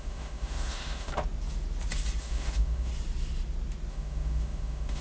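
A linen cloth rustling and light scrapes as it is handled and wiped over a small metal paten and chalice on a cloth-covered table, in several short rustles, with the altar vessels being cleared after communion. A steady low hum runs underneath.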